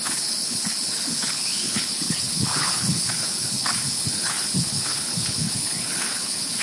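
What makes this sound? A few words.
horse hooves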